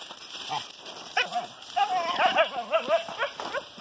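A dog vocalizing in a run of high, wavering whines that rise and fall quickly, one short call about one and a half seconds in and then a longer chattering stretch, a talkative dog 'chatting'.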